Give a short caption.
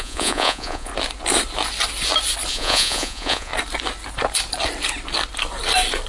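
Close-miked chewing and crunching of food in a person's mouth, an irregular run of clicks and crunches.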